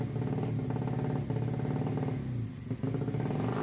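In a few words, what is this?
motorcycle engine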